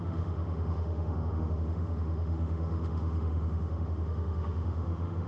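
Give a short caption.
Two-stroke chainsaw idling.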